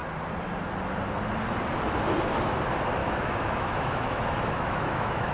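Steady rushing rumble of an approaching diesel-hauled freight train, growing a little louder over the first two seconds and then holding.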